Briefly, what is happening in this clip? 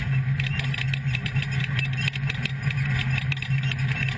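Off-road race truck's engine running hard at a steady speed, heard from inside the cab, with constant rattling and clicking of the truck over rough dirt.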